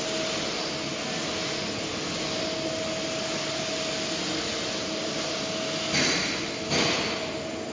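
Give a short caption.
Steady welding-shop noise.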